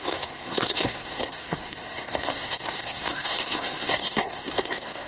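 Scissors snipping through a cardboard shipping box, a string of short sharp cuts. From about two and a half seconds in, the cardboard flaps are pulled open and handled with a steady scratchy rustle.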